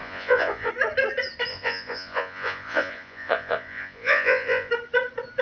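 A baby laughing in two bouts of quick, rhythmic, high-pitched giggles, the second starting past the middle.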